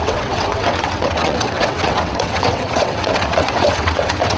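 Horse's hooves clip-clopping on brick pavement as it pulls a two-wheeled carriage with wooden spoked wheels, a steady run of sharp knocks.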